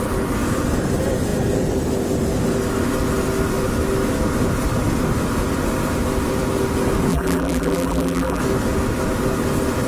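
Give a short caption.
HMT 5911 tractor's diesel engine running steadily while driving on the road, heard from the driver's seat beside the upright exhaust stack.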